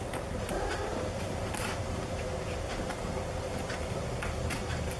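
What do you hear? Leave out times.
Steady low room hum with scattered small clicks and ticks.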